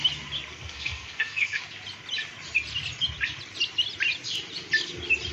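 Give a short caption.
A flock of young chickens peeping continuously while feeding: many short, high, quickly falling chirps overlapping one another.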